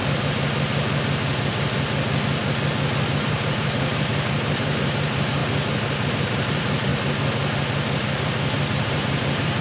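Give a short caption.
Truck engine idling steadily, a low even hum.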